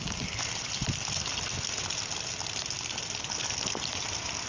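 Steady rain falling: an even, constant hiss, with a few sharp taps, the clearest about one second and four seconds in.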